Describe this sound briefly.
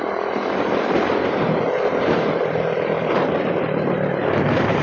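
A vehicle engine running hard at speed under full throttle, a steady low engine tone under a dense rush of wind and road noise.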